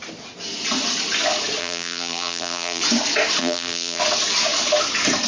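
A water tap running while hands are washed under it in a sink, with splashing. It starts about a second in and stops near the end.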